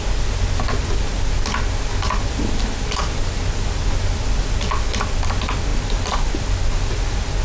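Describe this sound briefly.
Typing on a computer keyboard: irregular, unhurried keystrokes with short pauses between runs, over a steady low hum.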